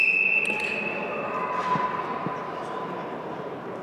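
Whistle blast: a sharp, steady, high whistle starting at once and lasting under two seconds, overlapped by a second, lower whistle tone held to about three seconds in, over the murmur of a sports hall.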